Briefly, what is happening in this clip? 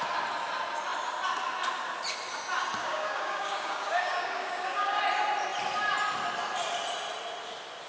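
Live indoor basketball game: the ball bouncing on the court with sharp knocks, and players and spectators calling out indistinctly, echoing in a large gym hall.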